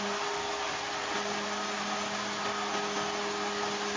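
Cold spark machine firing a fountain of sparks on its second height setting: a steady rushing hiss with a low, even hum underneath.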